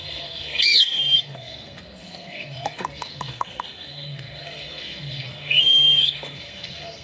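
Indian ringneck parrot calling: a sharp screech right at the start, a rising whistled call about half a second in, a quick run of clicks around three to four seconds, and another rising whistled call about five and a half seconds in. Under it all is a steady high-pitched background hiss.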